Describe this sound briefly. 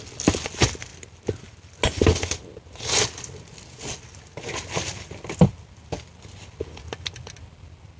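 Bursts of rustling and crinkling broken by sharp clicks and snaps.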